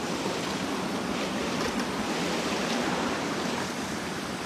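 Steady rushing of flowing river water in shallow water by the bank, with a couple of faint clicks about two and three seconds in.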